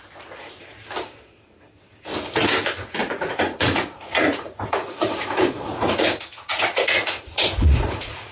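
Yellow household rubber gloves being pulled onto the hands: a run of rubbery rustles, stretches and snaps starting about two seconds in, with a low thump near the end.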